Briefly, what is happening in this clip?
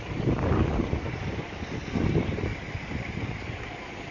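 Refuse truck's diesel engine running while stopped at the waste containers.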